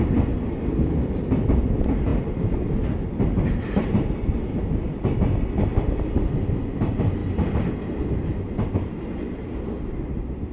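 Freight train of container wagons rolling past, its wheels clattering rhythmically over the rail joints under a steady rumble. The clatter eases off as the last wagon passes, about nine and a half seconds in.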